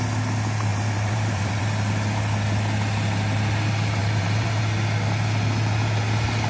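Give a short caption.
Komatsu crawler bulldozer's diesel engine running steadily with a low drone as the dozer pushes soil with its blade.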